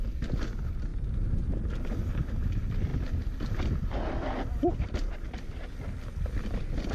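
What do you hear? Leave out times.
Mountain bike descending a rough dirt trail at speed: constant wind rumble on the camera microphone, with tyres, frame and drivetrain rattling and knocking over rocks and roots.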